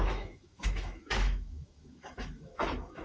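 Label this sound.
footsteps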